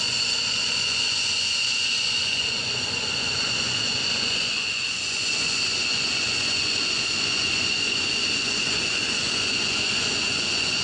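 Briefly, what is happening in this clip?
F-15E Strike Eagle's twin jet engines running at taxi power.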